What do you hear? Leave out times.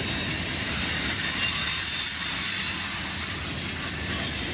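Freight cars of a Canadian National train rolling past on a curve.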